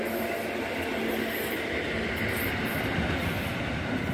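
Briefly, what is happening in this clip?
EN57 electric multiple unit running past close by along the station track.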